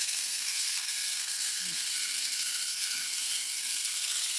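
Battery-powered toy train running on a plastic track: a steady mechanical whir and rattle from its small motor and wheels.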